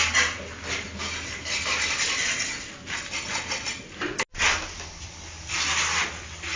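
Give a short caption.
Irregular scrapes, clinks and shuffles of hand work with mortar and a bucket.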